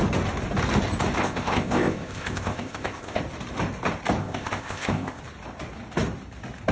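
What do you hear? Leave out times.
A wooden dock cracking and splintering under a large yacht's hull.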